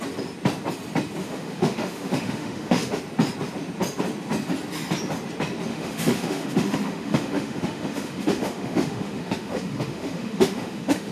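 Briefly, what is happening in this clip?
Passenger train coach running over the track, its wheels clicking irregularly over rail joints above a steady rumble, heard through an open window.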